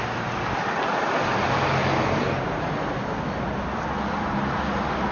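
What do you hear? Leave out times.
Street traffic noise: motor vehicle engines running with a steady low hum over road noise.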